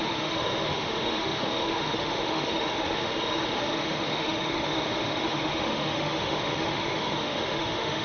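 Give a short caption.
The vacuum motor of a leaf-casting suction table running steadily, a constant rushing noise with a steady whine in it, as it draws water down through the paper pulp.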